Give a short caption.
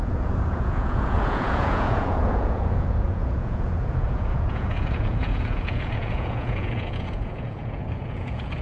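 Road noise of a car driving on city streets: a steady low rumble of tyres and engine.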